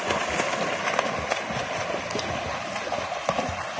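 Several children kicking and splashing as they swim across a pool: continuous churning water with many irregular slaps of hands and feet on the surface.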